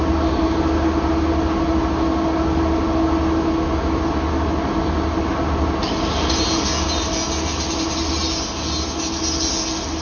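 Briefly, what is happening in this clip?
Angle grinder grinding the weld joint of a P22 alloy-steel pipe, its motor running with a steady whine.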